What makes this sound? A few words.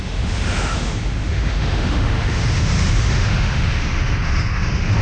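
explosion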